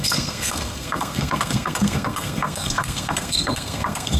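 Fast table tennis rally: a plastic ball clicks in quick, irregular succession as it strikes the rackets and the table, with a few short high squeaks among the hits.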